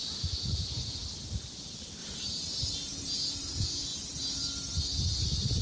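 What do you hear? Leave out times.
Insects trilling in a steady high-pitched chorus that pulses at times, with a low, uneven rumble underneath.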